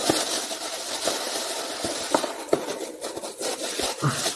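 Scraping and rustling handling noise, with a few soft knocks, that cuts off suddenly near the end.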